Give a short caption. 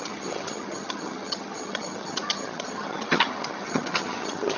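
Scattered sharp ticks and clicks.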